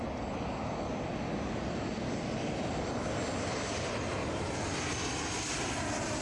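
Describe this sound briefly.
Jet engines of a Lion Air airliner on landing approach passing low overhead.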